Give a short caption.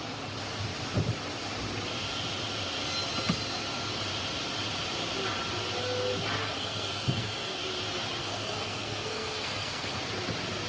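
Steady background rumble and hum of the wood shop.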